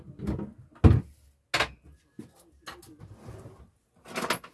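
A series of sharp knocks and clatters from handling the cupboards and kitchenware in a campervan kitchenette. The loudest knock comes about a second in, and a short cluster of knocks follows past the middle.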